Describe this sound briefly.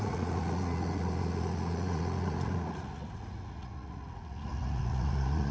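Diesel engine of a CAT D7R crawler dozer working hard as it pushes through brush, with a high whine over the engine note.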